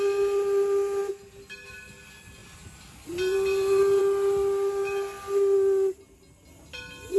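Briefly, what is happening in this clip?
Steam locomotive approaching with a steady low rumble and hiss.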